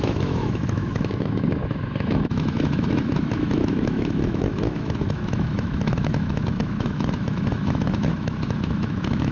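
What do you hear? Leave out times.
Trials motorcycle engine running at low revs, with three quick throttle blips that rise sharply in pitch.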